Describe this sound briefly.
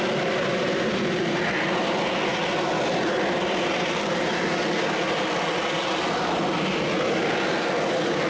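Harrier jump jet's Pegasus vectored-thrust turbofan running at hover power, a loud, steady rush of jet noise with a few steady low tones through it.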